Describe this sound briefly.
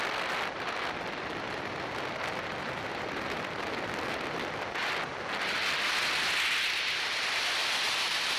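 Heavy wind rush over a motorcycle-mounted microphone while riding at road speed.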